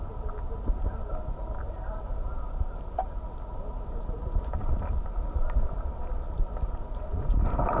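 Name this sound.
underwater camera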